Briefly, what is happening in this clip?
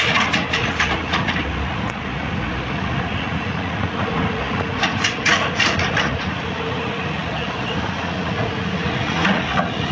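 Hitachi hydraulic excavators working, their diesel engines running steadily under load while earth is dug and loaded into a dump truck.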